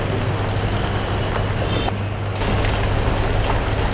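Steady low background hum and hiss, with a faint click a little after two seconds.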